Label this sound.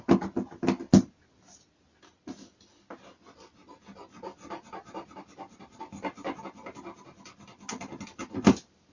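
knife cutting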